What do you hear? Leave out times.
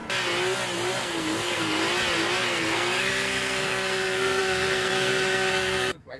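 Nissan R32 Skyline's inline-six engine running with rice and soy sauce poured into its oil.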